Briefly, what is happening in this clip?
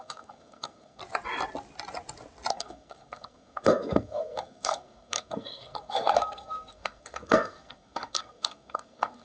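Plastic housing of a hair dryer being unclipped and pried apart by hand: irregular clicks, snaps and knocks of plastic parts, a dozen or so sharper ones spread through with quieter handling between.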